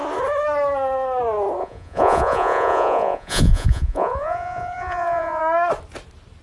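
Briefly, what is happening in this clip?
Grey kitten giving four long, drawn-out yowls.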